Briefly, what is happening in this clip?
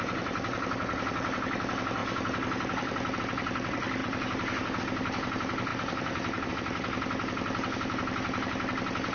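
Portable concrete mixer's engine running steadily, an even hum with a constant pitch.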